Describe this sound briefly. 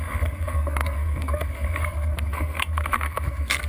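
Wind buffeting the microphone with a steady low rumble over water rushing and spraying past the hull of a catamaran sailing at speed, with frequent small splashes.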